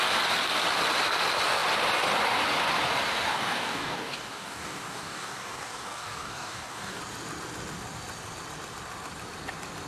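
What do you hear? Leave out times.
A model class 47 diesel locomotive and its coaches running along garden railway track.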